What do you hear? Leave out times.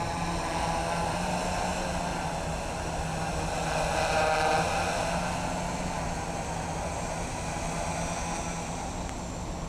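Honey Badger prototype FPV quadcopter's electric motors and propellers whining in flight.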